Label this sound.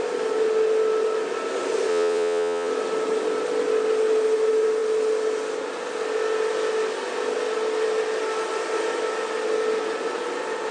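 vacuum cleaner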